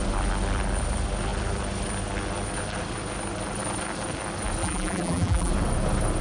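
Agusta AW139 twin-turboshaft helicopter flying overhead, its five-bladed main rotor and turbines making a steady, loud noise.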